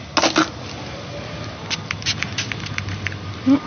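Hand sanitizer squirted from a pump bottle and worked between a small child's hands: two short sharp squirts about half a second in, then a run of small wet clicks as the gel is rubbed in.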